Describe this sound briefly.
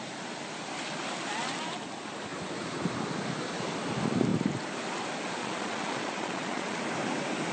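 Small ocean waves breaking and washing up a sandy beach in a steady wash of foam.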